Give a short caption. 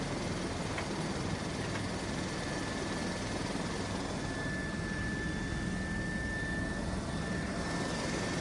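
Helicopter turbine engine and rotor running on the ground.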